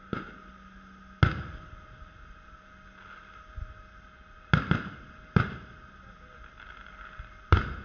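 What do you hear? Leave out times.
Aerial fireworks shells bursting.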